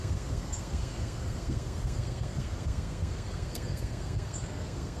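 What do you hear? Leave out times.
Outdoor ambience: a steady low rumble, like wind on the microphone.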